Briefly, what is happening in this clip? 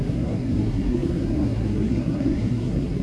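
Passenger airliner cabin noise in flight: the engines and rushing air make a steady low rumble. Faint voices come through now and then.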